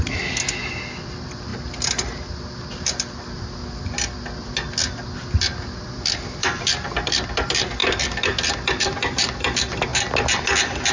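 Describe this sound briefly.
Ratcheting wrench clicking as motor mount bolts are backed out.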